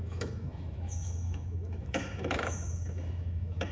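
A few faint clicks and taps of hand work on a truck cab's metal step panel, over a steady low hum.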